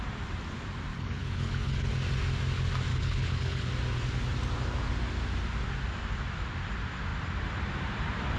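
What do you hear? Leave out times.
Road traffic going by.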